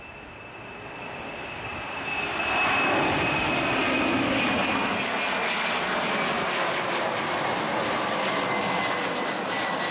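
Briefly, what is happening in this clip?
Boeing 767-300ER's twin turbofan engines at takeoff power as the jet climbs out and passes overhead.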